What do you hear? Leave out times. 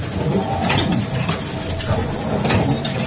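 Automatic U-bolt thread-rolling and bending machines running: a steady machine hum with frequent short clicks and knocks.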